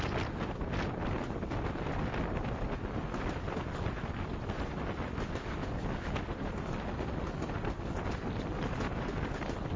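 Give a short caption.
Wind buffeting the microphone outside the window of a moving passenger train, over the steady rumble of the coaches running along the track.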